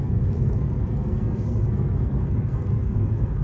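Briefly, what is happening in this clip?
Steady low road and engine rumble of a car driving at highway speed, heard from inside the cabin.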